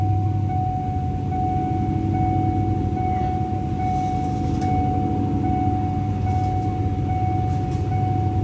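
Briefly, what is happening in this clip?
Level-crossing warning bell ringing on one steady tone over a constant low rumble.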